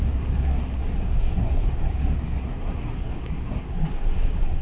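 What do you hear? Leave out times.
Inside a moving double-decker bus at highway speed: a steady low engine drone and road noise that swells and eases.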